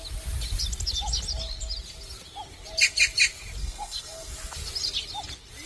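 Birds calling in the open: a low two-note call repeats about every second and a half over many quick, high chirps from small songbirds, with a thicker cluster of chirps about two and a half seconds in. A low rumble runs underneath.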